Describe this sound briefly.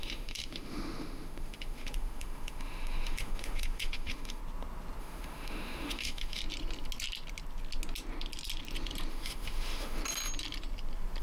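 Small plastic and metal parts of a GFCI receptacle clicking and scraping as it is pried apart with a small screwdriver: irregular light clicks throughout.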